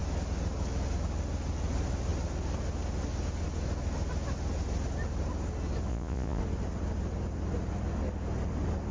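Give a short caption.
Steady drone of a tour riverboat's engine under way, with water rushing along the hull and wind on the microphone.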